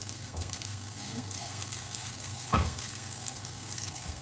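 Butter sizzling as it melts in a hot nonstick frying pan, with one short knock a little past halfway.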